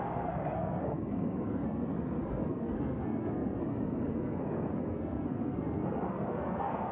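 Steady rush of freefall wind buffeting the microphone of a camera worn by a wingsuit pilot in flight, its tone dropping slightly about a second in.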